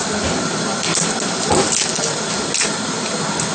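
Scattered light clicks and knocks of chopped vegetable pieces dropping into a plastic food-processor jar, the loudest a little past halfway.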